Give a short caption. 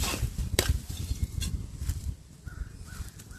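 A gloved hand pulling weeds out of straw-littered soil: dry stems and roots crackle and snap.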